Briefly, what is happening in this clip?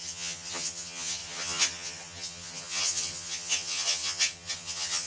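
Cairn terrier puppies scuffling on a fabric rug and chewing a soft toy.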